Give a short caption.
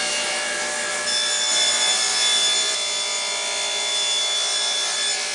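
Table saw running with a steady whine while a crosscut sled carries a quartersawn white oak panel through the blade to cut it to length.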